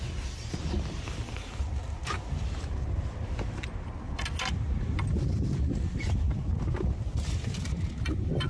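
Footsteps on a paved path, with sharp clacks and jingles of carried gear now and then, over a low rumble of wind on the microphone.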